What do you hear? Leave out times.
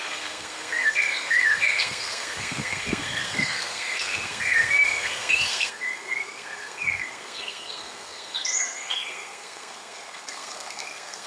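Birds chirping and calling in short bursts.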